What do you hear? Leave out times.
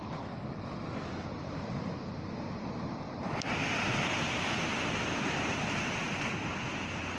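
Ocean surf breaking and washing over a rocky shore, with wind on the microphone.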